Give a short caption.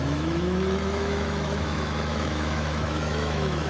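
Diesel tractor engines running steadily under power.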